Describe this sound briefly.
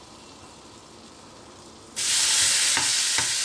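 Pork sisig sizzling on a hot cast-iron sizzling plate over a gas flame.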